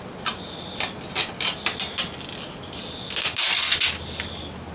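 Clear plastic curing film being peeled off cured windshield-repair resin on glass: a few light crackles and ticks, then a louder crinkling rip about three and a half seconds in.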